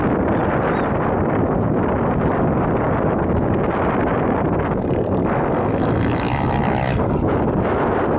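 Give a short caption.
Motocross bikes racing around the dirt track, their engines revving and changing pitch as riders work through the turns, with wind noise on the microphone.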